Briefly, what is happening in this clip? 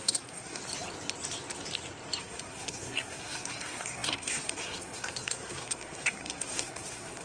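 A kitten eating wet cat food from a dish close to the microphone: irregular, wet clicks and smacks of chewing and licking.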